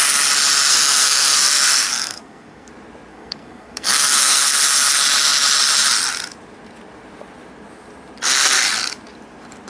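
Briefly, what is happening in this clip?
Cordless electric ratchet with a 5/32 hex bit whirring as it backs out the screws that hold the pressure plate of a golf cart motor's electromagnetic brake.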